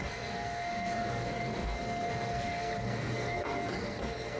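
Vacuum cleaner motor running steadily with a constant whine, with two sharp knocks near the end.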